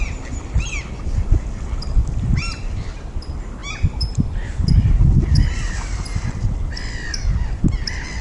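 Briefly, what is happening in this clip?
Gulls and mallard ducks calling as they crowd in to be fed.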